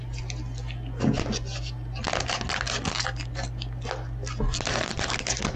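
Foil wrapper of a 2020 Panini Prizm card pack crinkling and tearing as it is ripped open by hand, in three crackly bursts. A single thump near the end.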